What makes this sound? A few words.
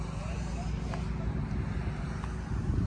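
car engine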